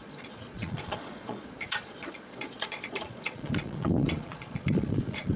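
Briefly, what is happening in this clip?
Hand work with small metal tools on a moped engine's breaker-point ignition plate: scattered, irregular light clicks and clinks, mixed with soft, dull handling and rubbing noises.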